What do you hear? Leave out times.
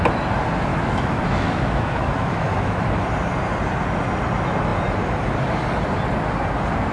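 Power-folding third-row seats of a 2020 Lincoln Aviator lowering: a steady electric motor hum as the seatbacks fold down flat.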